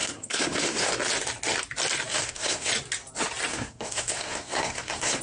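Paper rustling and crinkling in irregular bursts as small paper gift bags are handled.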